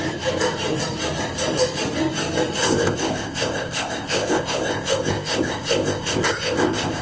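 Metal hand file scraping back and forth across the wooden body of a CO2 car held in a bench vise, in a steady run of strokes. It is filing out the saw marks left from cutting the car's shape.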